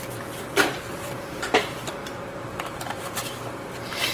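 Hockey trading cards handled and slid apart in the hands: faint soft ticks of card edges, with two sharper clicks about one and two seconds in.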